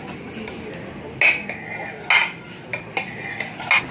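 A kitchen knife slicing set coffee jelly (gulaman) in a glass baking dish, the blade clinking sharply against the glass three times, with a fainter knock between.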